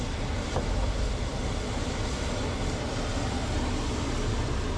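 Loud, steady engine noise from heavy military vehicles: a landed LCAC hovercraft and a military cargo truck moving off past its ramp.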